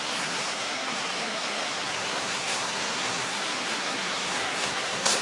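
Steady hiss of woodland background with a few faint high chirps from a bird a little past halfway. Near the end come brief scratchy rustles as tarred bank line is drawn through the leather pouch being hand-stitched.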